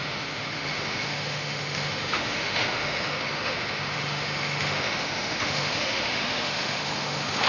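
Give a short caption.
JCB 3DX backhoe loader's diesel engine running.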